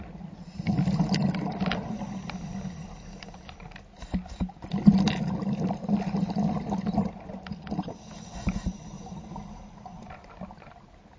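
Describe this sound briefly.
Scuba diver's regulator heard underwater.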